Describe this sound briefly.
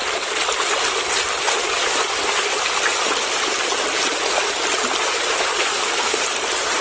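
Shallow stream running over rocks, a steady rushing flow.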